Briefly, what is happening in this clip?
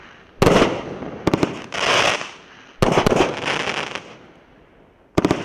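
A 24-shot, 500-gram consumer fireworks cake (Super Fireworks Firestarter) firing shot after shot.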